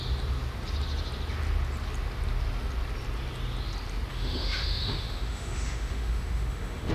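Several cats eating food from plastic trays: faint chewing and clicking over a steady low rumble, with a few short hissy sounds near the start, about four and a half seconds in, and near the end.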